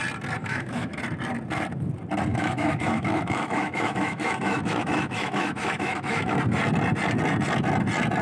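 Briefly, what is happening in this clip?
A metal rod scraped rapidly back and forth across a wooden stake driven into wet sand, a continuous scraping broken by three short pauses. The vibration is made to coax sea worms (sasing) up out of the sand, with no need to dig.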